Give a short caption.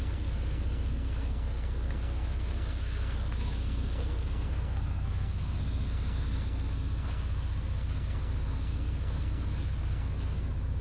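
A fishing boat's engine running steadily with a low rumble.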